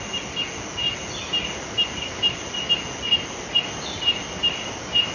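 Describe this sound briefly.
Rainforest chorus of small creatures.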